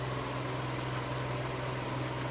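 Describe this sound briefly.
Engine of a 32-foot Japanese wasen fishing boat running steadily under way, a constant low drone, with the rush of water and wake along the hull.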